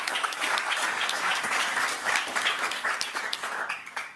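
Audience applauding, a dense run of handclaps that fades away near the end.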